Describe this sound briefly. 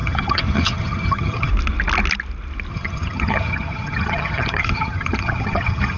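Choppy sea water sloshing and splashing at the surface, heard close up, with many sharp splashes over a steady low rumble.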